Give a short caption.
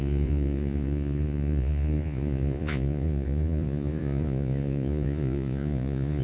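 Road traffic: vehicle engines running past, rising and falling in pitch over a steady low rumble.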